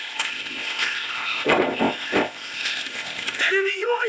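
Busy shop noise with indistinct voices and a few light clicks of plastic toy track and a toy car being handled. A voice calls out near the end.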